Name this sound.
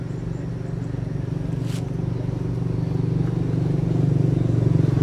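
vehicle engine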